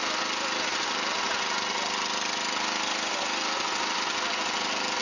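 A small engine running steadily with a fast, even knocking beat.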